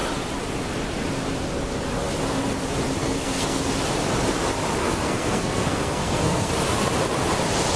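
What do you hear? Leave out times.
Steady rushing of sea waves and wind, slowly growing louder.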